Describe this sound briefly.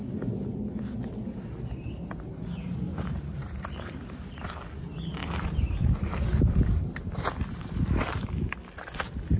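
A hiker's footsteps over a rocky outcrop: irregular boot steps and scuffs on rock.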